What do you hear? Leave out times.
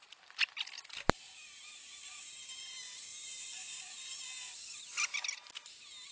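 Angle grinder cutting through the outer rim of a metal belt pulley on a Kubota D1105 diesel engine: a high whine and hiss whose pitch wavers as the disc bites, stopping briefly several times.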